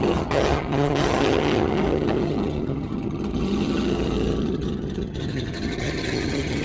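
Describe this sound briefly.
C6 Corvette's V8 burbling as the car rolls past at low speed.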